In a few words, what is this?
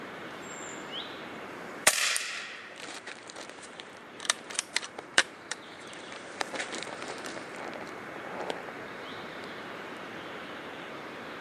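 air rifle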